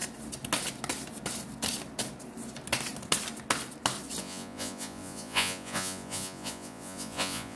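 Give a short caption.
A tarot deck being shuffled by hand.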